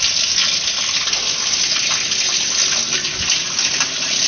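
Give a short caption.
Water pouring from a PVC drain pipe outlet and splashing into a brick storm water basin as the new drain line is tested with running water.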